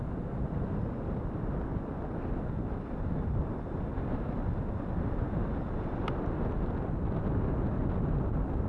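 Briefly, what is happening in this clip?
Wind rushing and buffeting over the microphone of a moving ride camera, a steady low rumble.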